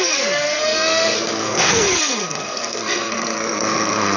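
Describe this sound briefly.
Nitro glow engines of 1/8-scale RC cars.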